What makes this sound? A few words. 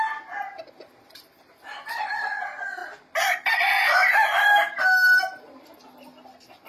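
rooster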